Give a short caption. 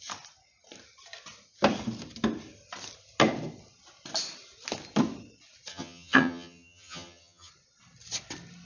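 Hammer driving nails into the timber and plywood of a formwork box: scattered knocks and wooden thunks.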